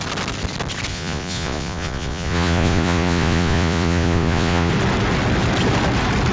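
Harsh experimental noise soundtrack: a dense wall of distorted noise with a heavy low rumble and constant crackling, stepping up louder nearly two and a half seconds in.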